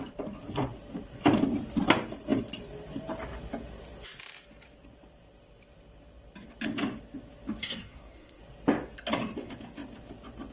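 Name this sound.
screwdriver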